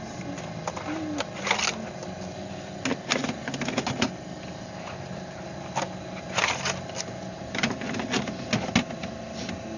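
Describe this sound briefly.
Hammer striking nails into wood and vinyl trim: scattered single knocks.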